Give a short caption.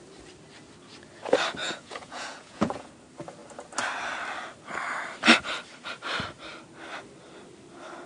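Soft breathing close to the microphone, with several sharp clicks and knocks from the phone being handled.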